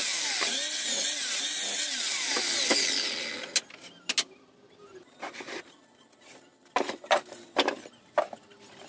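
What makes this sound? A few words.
mitre saw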